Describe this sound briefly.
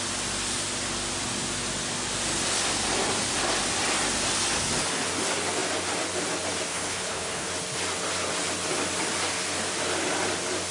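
Pressure washer jet spraying water onto a pickup truck's hood and grille: a steady loud hiss.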